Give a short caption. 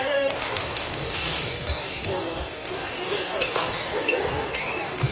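Badminton rackets hitting shuttlecocks in rallies on several courts: frequent, irregular sharp hits, with shoes squeaking on the court floor and people chattering.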